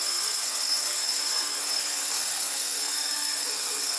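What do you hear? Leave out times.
HK450 electric 450-size radio-controlled helicopter hovering: a steady high whine from its electric motor and drive gears over the whir of the main and tail rotors, holding an even pitch.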